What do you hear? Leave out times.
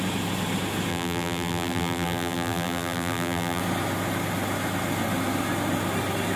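Farm tractor's diesel engine running steadily, driving the hydraulic tipper that slowly raises a trolley heaped with soil.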